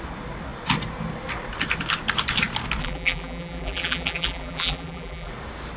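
Typing on a computer keyboard: a run of quick keystrokes, then one harder key press about four and a half seconds in that enters the search.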